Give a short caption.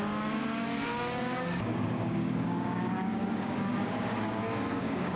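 Several racing saloon cars' engines running hard together, their pitch climbing repeatedly as they accelerate up through the gears.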